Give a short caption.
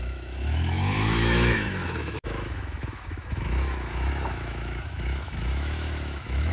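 Royal Enfield Himalayan 450 single-cylinder motorcycle being ridden off-road over a rough track. The engine revs rise and fall again and again, with several abrupt jumps in the sound.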